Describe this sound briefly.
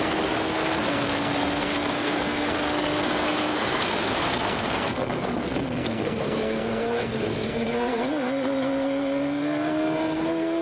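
Radical SR3 race car's engine at full throttle, climbing in pitch and dropping back at several quick upshifts, with heavy wind rush.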